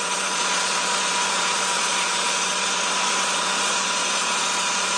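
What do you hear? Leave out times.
Electric belt sander running steadily.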